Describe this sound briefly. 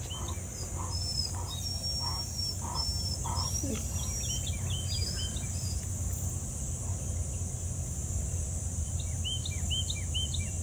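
Steady high drone of insects such as crickets or cicadas.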